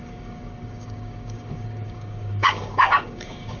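A dog barking twice in quick succession, two short barks about a third of a second apart, over a faint steady background hum.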